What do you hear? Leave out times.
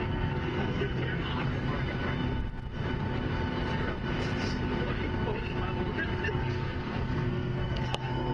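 Boeing 757 cabin noise while taxiing after landing: a steady engine hum with a few constant tones and a faint high whine, holding an even level throughout.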